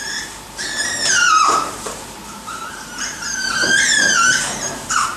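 Blue-and-yellow macaws calling while mating: two drawn-out calls that waver and bend in pitch, about half a second in and again around three and a half seconds in, the first the louder. Short sharp cries come at the start and near the end.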